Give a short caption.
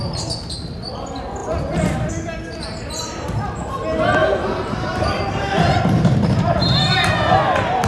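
A basketball being dribbled and bounced on a hardwood gym floor, with voices calling out across the court throughout. The sound carries the echo of a large gym.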